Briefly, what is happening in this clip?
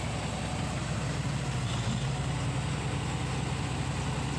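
Heavy diesel engine idling steadily with an even low hum that holds unchanged throughout.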